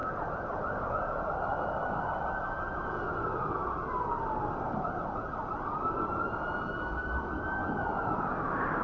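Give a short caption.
Emergency vehicle siren wailing.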